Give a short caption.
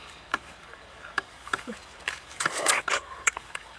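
Close-up eating sounds from someone sucking and chewing the pulp of a ripe palmyra (sugar palm) fruit.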